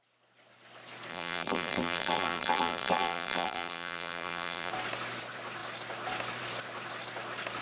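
Six sharp knocks with a short ringing tone, about half a second apart, then a steady hiss over a low hum.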